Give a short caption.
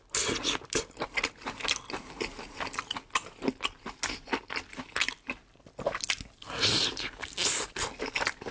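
Close-up sounds of a person eating: repeated bites and wet chewing and mouth smacking in quick, irregular bursts.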